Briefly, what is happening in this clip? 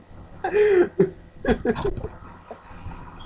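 A person's voice making short non-speech vocal sounds, like coughs or grunts.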